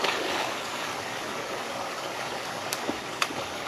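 Steady rush of water spouts pouring into a swimming pool, with splashes in the water toward the end as a child drops in.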